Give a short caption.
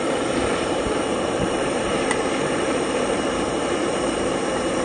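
Handheld gas torch flame hissing steadily as it heats a brass pump tube to melt the solder inside.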